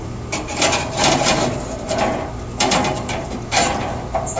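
Grill tongs scraping and clacking against a gas grill's grates as a rack of ribs is shifted, in several short bursts.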